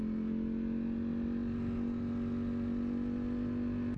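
Ducati Panigale V4's V4 engine pulling at a steady high engine speed while riding, its pitch creeping slightly upward, then falling away abruptly near the end as the revs drop.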